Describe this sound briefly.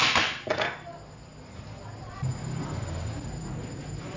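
Screwdriver driving screws into an electric chainsaw's metal motor housing: scattered clicks and scrapes.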